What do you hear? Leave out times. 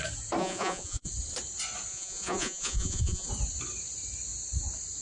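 Irregular clicks, scrapes and crackles of a shattered windshield being worked free from a backhoe cab's rubber seal with a hand tool.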